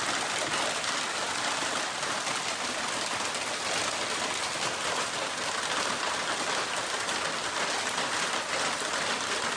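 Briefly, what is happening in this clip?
Heavy hail pelting a pickup truck, plastic wheelie bins and the ground: a dense, steady clatter of countless small ice impacts that does not let up.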